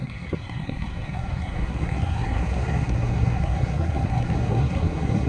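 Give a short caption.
Ford 6.7L Power Stroke V8 turbodiesel idling steadily, heard right at the dual exhaust tips.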